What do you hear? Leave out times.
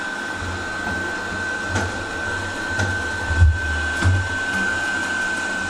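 TESVOR X500 robot vacuum running.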